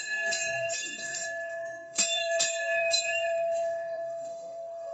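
Hanging temple bell rung by its clapper: about three quick strokes, a short pause, then three more, each leaving a ringing tone that dies away near the end.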